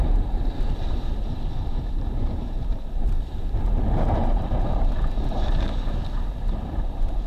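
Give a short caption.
Strong wind buffeting a camera microphone mounted on a windsurfing rig, a loud, steady rumble that rises and falls with the gusts, over water rushing and splashing beneath a windsurf board sailing across choppy sea.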